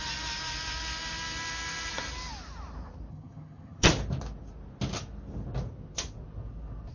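Small electric screwdriver motor running with a steady whine for about two and a half seconds, then winding down with a falling pitch and stopping. After that come several sharp knocks from the reciprocating saw's metal housing being handled, the loudest about three and a half seconds in.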